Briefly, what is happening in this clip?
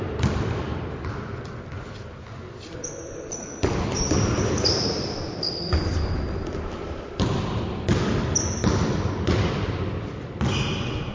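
Basketballs bouncing on a gym floor in irregular thuds that ring in the large hall, with a few short high sneaker squeaks.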